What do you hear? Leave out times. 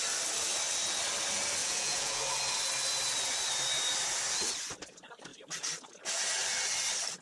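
Handheld electric sheet-metal cutter running as it cuts through steel sheet, in several stretches with short stops.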